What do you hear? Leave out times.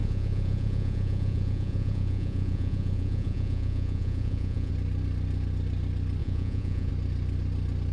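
Swapped-in Dodge SRT-4 turbocharged four-cylinder engine idling steadily just after a cold start.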